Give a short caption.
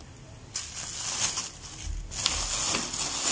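Plastic bag crinkling and a metal spoon scooping dry breadcrumbs from a plastic tub, the crumbs spilling onto a plate, in several separate rustling spells.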